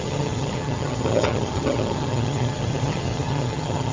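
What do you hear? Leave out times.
Steady low machine hum of the ice candy plant's refrigeration machinery.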